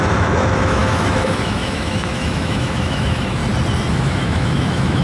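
Traxxas TRX-4M micro RC crawler's small electric motor and drivetrain whining as it drives over dirt, fading out after about a second and a half. Quieter outdoor ambience follows, with a faint high warbling call.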